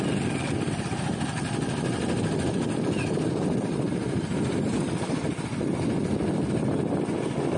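Wind buffeting the microphone over the steady rumble of a moving vehicle.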